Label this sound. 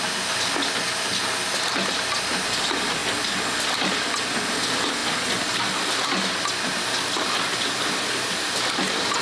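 factory machinery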